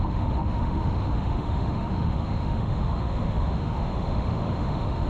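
A fast-flowing stream rushing, a steady loud wash of noise with no breaks.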